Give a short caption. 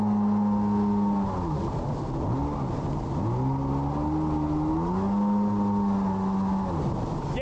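Jet ski engine running at speed over choppy water, with spray and wind noise.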